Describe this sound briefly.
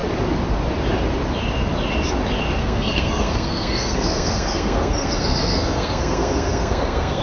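Outdoor ambience.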